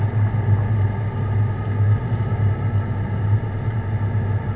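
Aircraft engines running steadily, heard from inside the cabin as an even low drone.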